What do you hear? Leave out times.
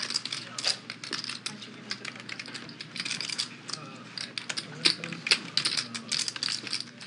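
Poker chips clicking against each other as a player handles a stack of chips at the table: many small, sharp, irregular clicks.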